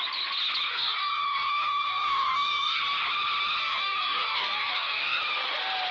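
Dodge Charger's rear tyres squealing as it spins donuts: a steady, loud, wavering squeal.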